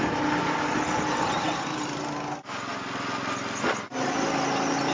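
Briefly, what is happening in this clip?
Go-kart engine running steadily at speed.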